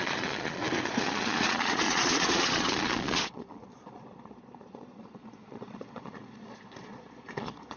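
Tyres of a Mercedes G-Class SUV crunching and crackling over loose rocks and gravel, loud and close, then dropping suddenly about three and a half seconds in to a fainter crunching with scattered stone clicks.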